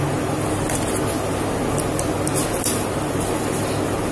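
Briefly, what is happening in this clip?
Light rustling and a few short clicks of paper cut-outs being picked up and handled.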